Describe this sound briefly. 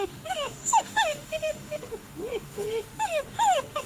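German Shepherd puppies yipping and whining in play: many short, high, bending yelps in quick succession.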